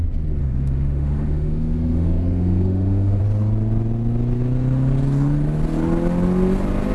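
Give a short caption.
Nissan 200SX engine revving: two quick rises and falls in revs.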